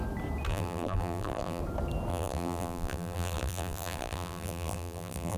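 Scattered sharp metallic clicks and small clinks, a few with a brief ring, as a Corvette C7 steering wheel and its loosened centre bolt are worked off the steering column by hand.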